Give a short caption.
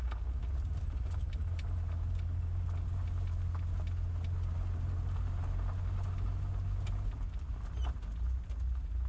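A 1973 Datsun 240Z's straight-six engine runs at a steady low drone, heard from inside the cabin as the car creeps along unpaved road.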